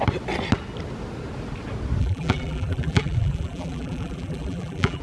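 Basketball bouncing on a hard outdoor court: five sharp, separate bounces at uneven intervals, as in a slow dribble.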